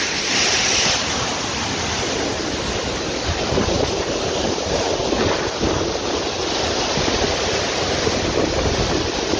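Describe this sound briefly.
Ocean surf breaking and washing over the shore in a continuous rush that swells with each wave, with wind buffeting the microphone.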